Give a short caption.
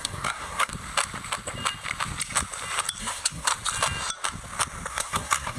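Close-miked chewing of a mouthful of raw white sesame seeds: a dense, irregular crackle of small crunching clicks. The metal spoon scrapes and taps against the glass mug as she scoops.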